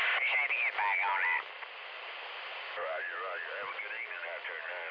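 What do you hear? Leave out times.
Voices of other stations coming in over a CB radio tuned to channel 36 (27.365 MHz), thin and narrow-sounding over a constant bed of static hiss.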